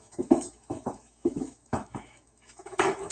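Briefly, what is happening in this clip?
Poodle in dog booties stepping about on a tile floor, its booted paws making irregular soft clicks and scuffs, with a couple of short whimpers.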